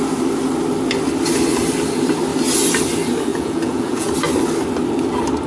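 Chicken pieces sizzling in tomato-spice paste in an aluminium pressure-cooker pot on a gas stove, a steady hiss, with a few light taps of a wooden spatula against the pot.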